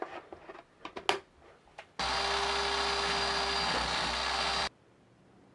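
Food processor motor running steadily for almost three seconds, starting and stopping abruptly, as it blends egg and a thin stream of oil into mayonnaise. Before it, a few light clicks and knocks.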